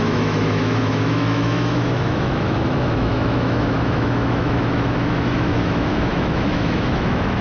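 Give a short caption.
Drag-racing car engines at full throttle.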